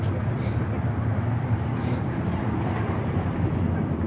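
Steady low rumbling outdoor street noise, with faint indistinct voices in it.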